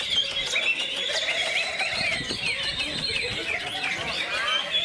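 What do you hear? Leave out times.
Cucak ijo (greater green leafbirds) singing over one another: many rapid chirps, trills and whistled slurs at once, with people's voices underneath.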